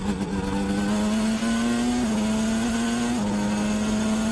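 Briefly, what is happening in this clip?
Williams FW16 Formula 1 car's Renault V10 engine at racing speed, heard from the onboard camera.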